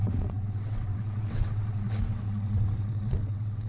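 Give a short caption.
Pickup truck engine idling steadily with a constant low hum. Scattered rustles and crunches of footsteps through dry brush and twigs sound on top.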